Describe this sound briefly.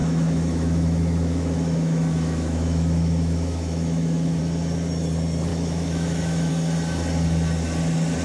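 Kubota BX1870 compact tractor's three-cylinder diesel engine running steadily while plowing snow. Its low hum dips briefly a few times.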